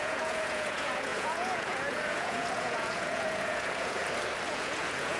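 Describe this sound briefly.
Audience clapping steadily.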